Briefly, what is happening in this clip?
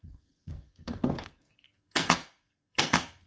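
Pneumatic upholstery staple gun firing staples through fabric into a wooden chair frame.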